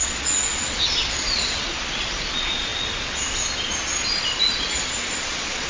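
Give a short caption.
Birds chirping faintly: many short, high calls one after another, over a low background hiss.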